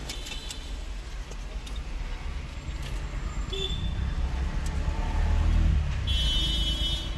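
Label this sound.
road traffic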